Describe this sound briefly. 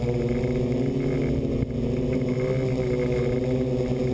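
Electric motors and propellers of a radio-controlled multicopter, heard from on board: a steady buzzing drone made of several pitched tones that drift up and down.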